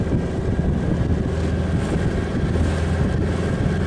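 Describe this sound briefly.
Small outboard motor on an inflatable dinghy running steadily under way, with wind buffeting the microphone.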